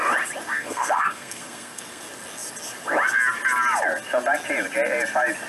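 Single-sideband voice from a BITX40 40-metre ham transceiver's speaker while it is being tuned: the received voices slide up and down in pitch as the tuning moves across them, with a lull of band hiss in the middle.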